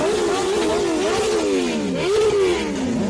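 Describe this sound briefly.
Sport motorcycles with aftermarket exhausts revved while standing still. The first bike holds a high rev.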